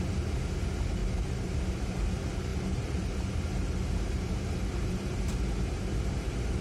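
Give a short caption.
Ford Fiesta in-cabin driving noise.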